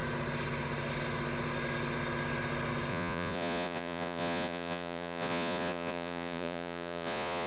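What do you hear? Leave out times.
Heavy truck engines and a rotary snowblower running steadily while the blower loads snow into a dump truck.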